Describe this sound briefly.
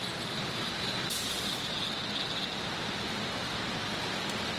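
Steady machinery noise from a hydraulic silicone molding press and its shop floor: a continuous even rush.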